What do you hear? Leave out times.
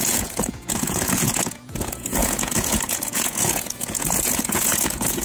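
Packing paper crinkling and rustling as hands dig through a cardboard shipping box of packaged deck boxes, with irregular crackles and short lulls.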